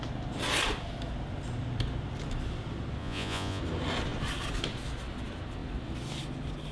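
Stiff plastic panels of a folding mini photo studio box being handled and unfolded by hand: a series of short rustling, scraping flexes, the loudest about half a second in.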